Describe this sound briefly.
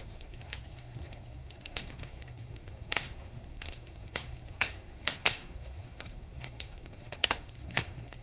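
Wood fire in a fireplace crackling.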